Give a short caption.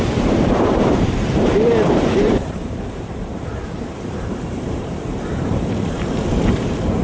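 Wind-driven waves on a flooded reservoir, surging and breaking against the shore and a sloping stone embankment, with wind buffeting the microphone.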